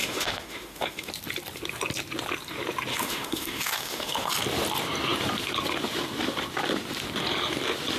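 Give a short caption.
Crunching bites and chewing of crispy fried chicken, with irregular sharp crackles throughout and a few louder crunches standing out.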